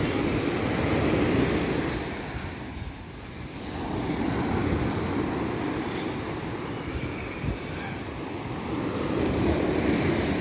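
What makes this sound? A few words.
ocean waves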